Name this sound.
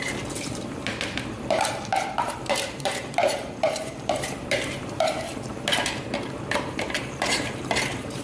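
bowl and pot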